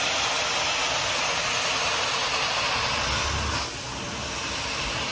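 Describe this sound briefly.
Carpet extraction wand spraying and sucking water out of carpet: a steady rushing hiss of suction with a machine drone under it, dipping briefly a few times between strokes. This is the extraction pass that lifts a red-wine stain.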